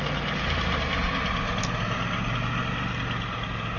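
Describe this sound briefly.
G scale model train rolling past on its track: a steady mechanical hum from the locomotive and the wheels, with scattered sharp clicks, growing slightly quieter as the locomotive moves away.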